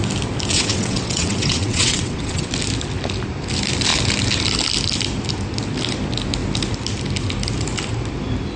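Foil candy wrapper crinkling and rustling in a child's fingers as it is twisted open. It comes as a run of small crackles, thickest about three and a half to four and a half seconds in and again near the end.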